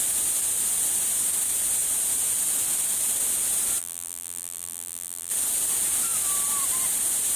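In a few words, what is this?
waterfall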